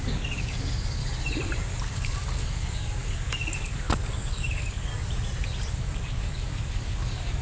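Outdoor pond-side ambience: a steady low rumble of wind on the microphone, faint water sloshing as someone wades in shallow water with a clay pot, and small birds chirping in short repeated calls. A single sharp click about halfway through.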